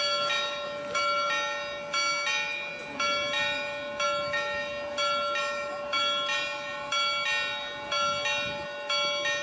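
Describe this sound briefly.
The Frauenkirche's church bells pealing: a continuous, even stream of strokes, several bells ringing over one another.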